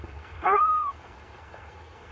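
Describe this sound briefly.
Female barred owl calling from the nest-box entrance.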